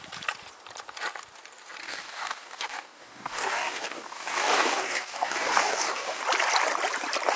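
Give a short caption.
Shallow mountain river running and gurgling over stones, with splashing that swells and falls unevenly.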